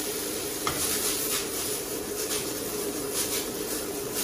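Shrimp and julienned vegetables sizzling in a stainless steel sauté pan, with repeated soft scrapes and rustles as they are stirred and tossed.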